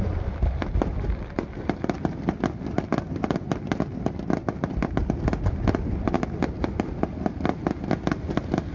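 Aerial fireworks display going off in a fast, continuous barrage of sharp bangs and crackle, several reports a second, with a loud bang right at the start.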